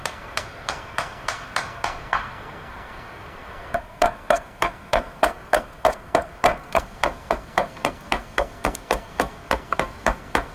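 Hatchet chopping at a small wooden block held on a bench, hewing it to shape in quick, even strokes. A run of lighter chops breaks off about two seconds in. After a short pause a longer, louder run follows at about three to four chops a second and stops just before the end.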